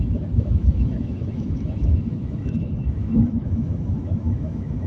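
Low, steady rumble of a moving vehicle heard from inside the cabin, with irregular soft thumps and swells.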